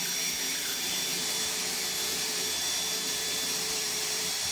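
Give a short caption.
Cordless drill running a multi-material bit into floor tile: a steady high motor whine.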